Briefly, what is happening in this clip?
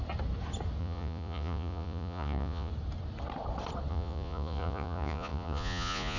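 Aluminium extension ladder clanking and knocking as someone climbs it and works at the house siding, over a steady low outdoor rumble.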